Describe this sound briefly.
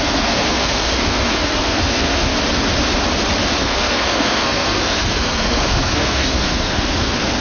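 Category 5 hurricane winds blowing steadily through trees and palms with driving rain, loud and unbroken, with wind buffeting the microphone.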